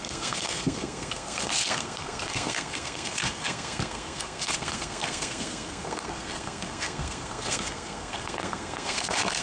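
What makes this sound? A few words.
newspaper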